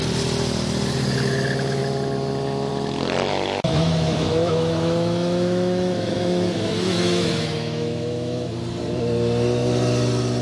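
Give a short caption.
Motorcycle engines as several bikes ride through a bend one after another, the engine note rising and falling in pitch as the riders throttle and pass by.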